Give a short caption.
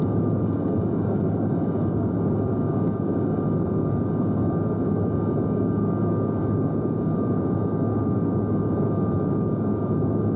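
Inside the cabin of a Bombardier CRJ900 climbing after takeoff: a steady roar of engine and airflow noise from its twin rear-mounted GE CF34 turbofans, with a couple of thin, steady whining tones above the roar.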